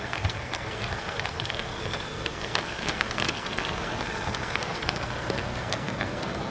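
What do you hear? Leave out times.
HO scale model steam locomotive, ET&WNC No. 12, running past with its train on sectional track.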